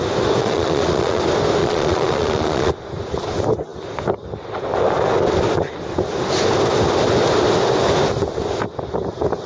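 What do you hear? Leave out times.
Strong, gusty wind buffeting the camera microphone, rising and falling in irregular gusts with brief sudden lulls.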